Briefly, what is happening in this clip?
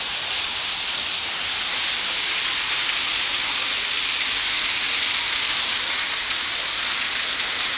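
Waterfall pouring right in front of the microphone, heard from behind the falling curtain of water.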